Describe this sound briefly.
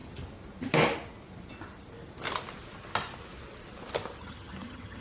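Scattered knocks and clicks as the lid of a compact electric hot plate is handled and lifted off and chopsticks work the food on the plate.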